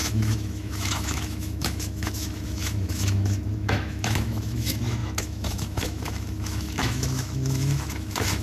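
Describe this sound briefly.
Bamboo sushi-rolling mat being pressed and handled around a maki roll: scattered soft clicks and taps, a few sharper ones, over a steady low hum.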